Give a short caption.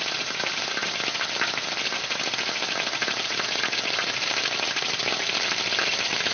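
A few sharp metal clinks as a hot aluminum ingot is handled and set down in a metal pan.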